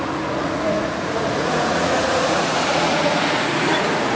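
A line of cars, led by a vintage Dodge woodie wagon, driving slowly past one after another: a steady mix of engine and road noise that grows louder about one and a half seconds in.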